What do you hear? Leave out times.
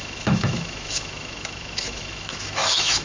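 Paper-crafting handling sounds.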